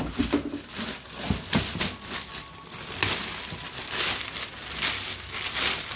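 Clear plastic wrapping crinkling and rustling in irregular bursts as it is pulled off a padded rod-case bag, after a loud thump at the very start.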